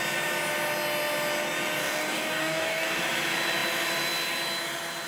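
Table-mounted router running at full speed as a coping bit cuts the end of a door-frame board clamped in a coping sled; a steady whine over a rushing noise, which dies away over the last second or so.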